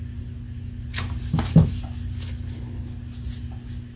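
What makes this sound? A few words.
paper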